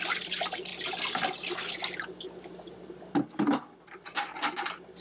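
Water poured out of a plastic bucket, rushing out for about two seconds, followed by a few short, sharp splashes in the second half.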